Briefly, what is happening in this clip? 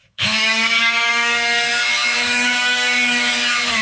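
Cordless oscillating multi-tool cutting through a plywood saw guide.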